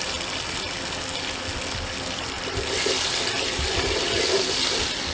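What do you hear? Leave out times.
Hot cooking oil with salt sizzling steadily in a non-stick pot.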